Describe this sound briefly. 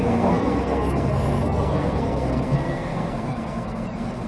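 City street traffic.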